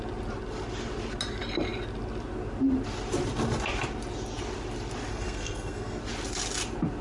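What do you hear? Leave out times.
A spoon scraping and clinking against a ceramic mug as cooked kitchari and toppings are spooned in.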